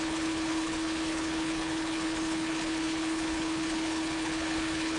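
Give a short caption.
Align T-REX 700 RC helicopter in flight, heard from a camera on its tail boom: a loud, steady whine from the drivetrain and spinning rotors over rushing air.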